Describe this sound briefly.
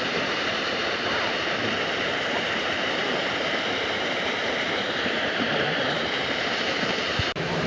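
Small waterfall pouring down a rock face into a pool: a steady rush of falling, splashing water.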